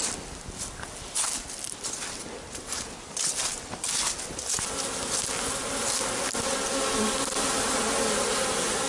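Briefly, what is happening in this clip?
Honeybees buzzing as they fly around the hives on their last autumn cleansing flight.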